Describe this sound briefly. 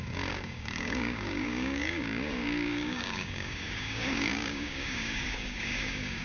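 Honda motocross bike engine under race throttle, heard from on board: the revs climb and fall again and again as the throttle is opened and shut.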